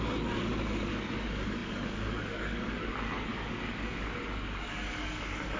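Manitou telehandler's diesel engine running as the machine drives off, a steady rumble that eases slightly in level.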